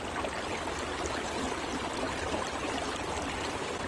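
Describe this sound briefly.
Shallow, partly iced-over meltwater stream running over rocks: a steady rush and trickle of water.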